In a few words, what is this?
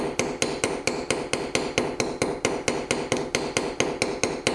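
hammer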